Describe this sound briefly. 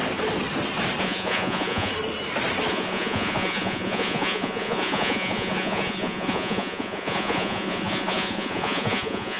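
Container wagons of a freight train rolling past close by: a steady loud rumble of steel wheels on rail, clattering over the rail joints, with brief faint wheel squeals now and then.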